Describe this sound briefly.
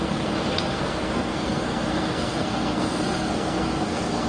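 JCB 3DX backhoe loader's diesel engine running steadily while the backhoe arm digs, with a few sharp clanks scattered through.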